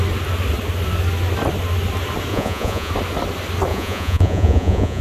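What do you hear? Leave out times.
Wind buffeting the microphone on the deck of a moving car ferry, a steady rushing noise with heavy low rumble over the wash of the wake.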